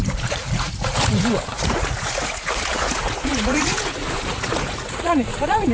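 Splashing of a person running through shallow water, short sharp splashes over a steady wash, with a man's brief wordless calls a few times.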